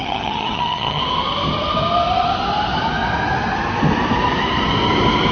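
521 series electric train pulling into the platform under braking: its VVVF inverter whines in several tones that rise slowly in pitch, over the rumble of the wheels on the rails. A brief knock about three and a half seconds in.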